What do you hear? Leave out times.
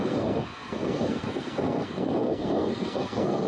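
Boeing 777-300ER's twin GE90 turbofan engines running at taxi power as the jet rolls past.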